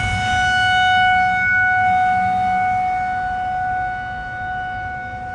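Outdoor tornado warning siren sounding a steady wail at one held pitch, swelling about a second in and slowly fading.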